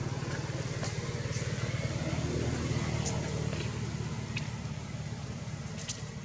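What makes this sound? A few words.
engine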